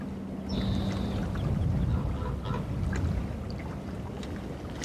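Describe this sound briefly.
Outdoor waterfront ambience: a steady low rumble of wind and water with a faint steady low hum underneath.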